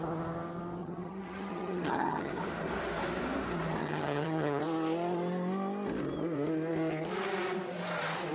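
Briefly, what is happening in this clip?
Ford Fiesta R5 rally car's turbocharged four-cylinder engine at full stage pace, its note climbing hard and dropping again and again through lifts and gearchanges around a hairpin.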